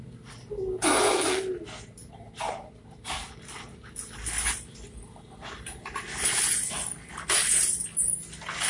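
Plastic baby walker rattling and clattering as its small wheels roll over a hard stone floor: scattered clicks at first, then a denser, louder run of rattles as it moves off.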